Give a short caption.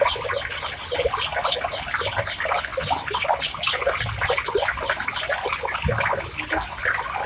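Water trickling and splashing steadily into a fish pond, a constant run of many small quick splashes.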